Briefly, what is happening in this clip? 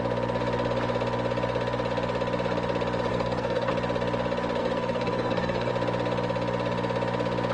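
Film projector running: a steady whir with a fast, even clatter from its film-advance mechanism.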